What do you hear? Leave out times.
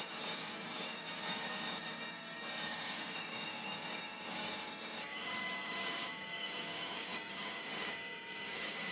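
AiResearch Garrett GTP70-9 turboshaft engine running steadily: a loud rushing sound with a high turbine whine made of several steady tones.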